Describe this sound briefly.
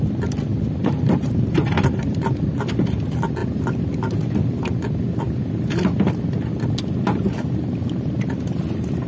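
Scattered sharp knocks and clicks as a hand long line is worked over the side of a small wooden outrigger fishing boat, over a steady low rumble.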